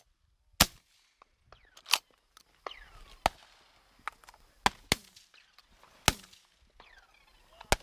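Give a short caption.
12-gauge shotgun fire: many sharp shots of varying loudness across the field, some faint and distant.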